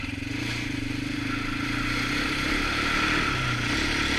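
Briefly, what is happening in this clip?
Polaris Outlaw 525 ATV's KTM-built single-cylinder four-stroke engine running while riding, the revs rising and falling with the throttle.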